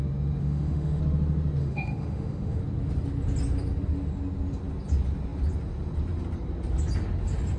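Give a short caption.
Riding inside a city bus: steady low engine and road rumble.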